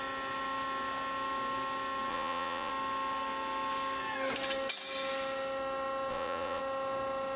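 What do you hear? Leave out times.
Accurpress 71008 100-ton hydraulic CNC press brake running with its hydraulic pump motor giving a steady hum and whine.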